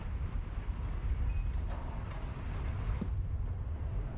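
Heavy rain pouring down on the screened patio's roof: a loud, steady rush with a strong low rumble underneath.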